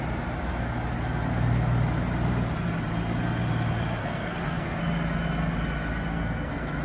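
Semi truck's diesel engine running steadily at low revs, a deep even rumble with no revving.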